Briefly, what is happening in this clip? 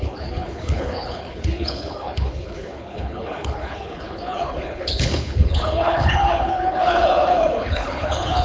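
Players' voices calling and chattering in a school gymnasium, with volleyballs thudding on the court floor.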